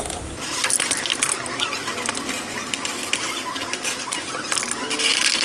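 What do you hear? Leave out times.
Utility knife blade scratching and slicing through the plastic shrink-wrap on a cardboard box.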